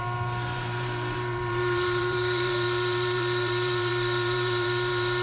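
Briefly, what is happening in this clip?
CNC press brake running: a steady hydraulic-pump hum with several high whining tones. The sound changes as the servo-driven back gauge travels back and returns.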